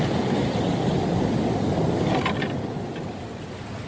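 Sea surf washing and breaking over shore rocks: a steady rushing that eases off somewhat in the second half.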